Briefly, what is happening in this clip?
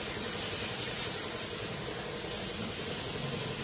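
High-pressure water hose spraying a motorcycle: a steady hiss of the water jet over a steady machine hum.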